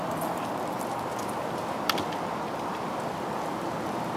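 Steady outdoor background hiss with one sharp click about two seconds in.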